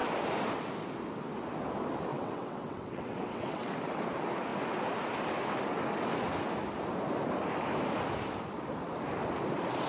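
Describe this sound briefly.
Sea surf breaking and washing up a sandy beach, with wind buffeting the microphone.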